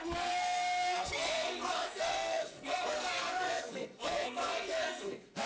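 A man shouting fervent prayer at full voice, with other voices crying out with him, broken by short breaths a little after 4 s and near 5.5 s.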